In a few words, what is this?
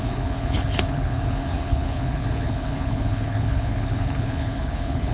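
machine hum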